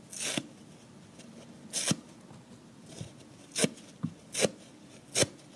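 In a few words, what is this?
sponge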